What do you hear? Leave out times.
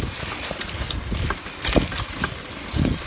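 Irregular low rumbling thumps of wind and handling noise on a hand-held phone's microphone as it is carried along at a walk, swinging with the arm.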